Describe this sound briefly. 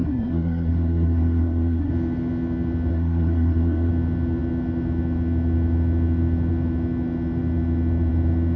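Cabin drone of a Boeing 737-800 in flight, heard from a window seat beside the wing: its CFM56-7B jet engines running steadily.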